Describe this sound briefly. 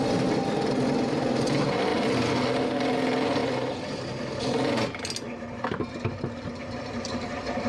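Old Craftsman wood lathe running with a hum while a turning chisel scrapes and cuts the spinning maple block.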